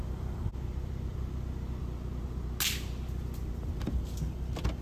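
A single shot from an FX Impact M3 pre-charged pneumatic air rifle about three seconds in, one sharp crack over a steady low background rumble.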